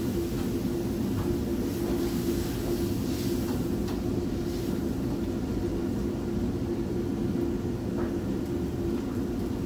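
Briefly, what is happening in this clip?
A steady low mechanical drone with a constant hum, even in level throughout.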